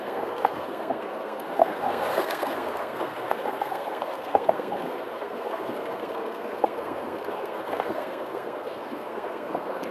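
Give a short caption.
River current running steadily over a shallow stony bed, with a few brief small splashes at the surface.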